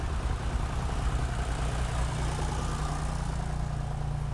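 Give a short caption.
Vintage tractor engines running steadily as tractors drive past one after another.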